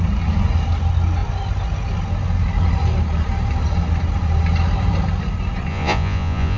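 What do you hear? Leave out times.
Diesel engines of a JCB backhoe loader and farm tractors running steadily during earthmoving.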